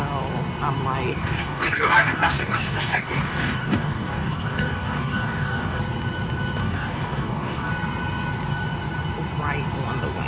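Airliner cabin noise from a Southwest Boeing 737 on the ground: a steady low rumble from the engines and air system, with a faint steady whine above it.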